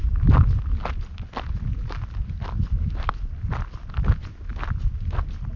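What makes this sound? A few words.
footsteps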